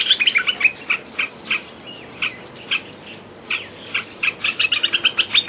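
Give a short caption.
Olive-winged bulbul (merbah belukar) singing.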